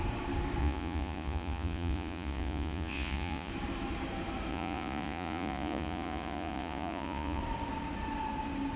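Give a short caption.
Two coupled ICE electric high-speed train sets passing at speed.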